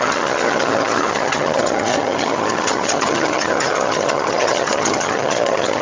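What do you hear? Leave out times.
Model train running on metal track, heard close up from a flat wagon riding at the rear.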